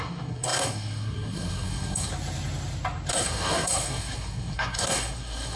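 Portable generator's small engine running with a steady low hum, with a few sharp clicks and knocks over it.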